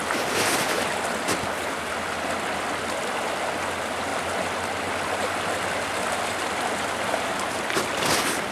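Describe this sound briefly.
Shallow river current rushing steadily around a wading angler's legs.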